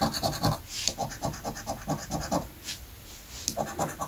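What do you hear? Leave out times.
A coin scratching the coating off a paper scratch-off lottery ticket. It comes faintly, in several short bursts of quick back-and-forth strokes with brief pauses between.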